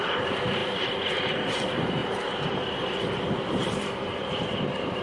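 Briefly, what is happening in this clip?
Steady engine drone from a large container ship and its harbour tug manoeuvring at low speed.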